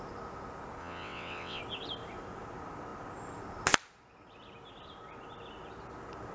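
.177 pellet air rifle shot: one sharp crack about three and a half seconds in, with the pellet striking the orange target, amid steady outdoor background and small bird chirps.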